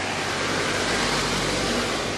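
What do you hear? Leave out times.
A road vehicle passing by.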